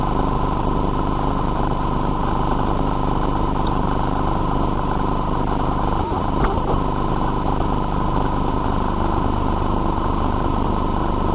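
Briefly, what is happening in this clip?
Steady motor drone with a constant whine from a sewer CCTV inspection rig running during the pipe survey.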